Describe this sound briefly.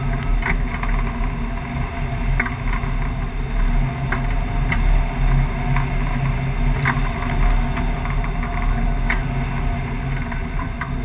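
Wind rushing over a wing-mounted camera on a hang glider in gliding flight.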